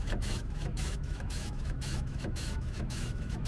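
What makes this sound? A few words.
ice shaver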